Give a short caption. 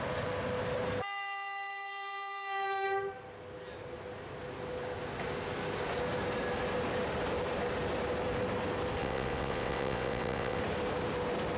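VL80S electric locomotive hauling a freight train past at close range.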